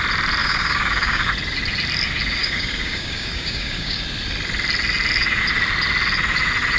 Coomba Park NSW, Australia - Imagine Mid Night
Frogs and cicadas orchestra at mid night. Recorded with Zoom H1 stereo recorder.